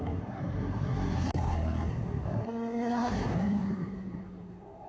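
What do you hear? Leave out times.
Several quad bikes racing round an oval track, their engines swelling and fading with pitch sweeping up and down as each one passes close by, again and again.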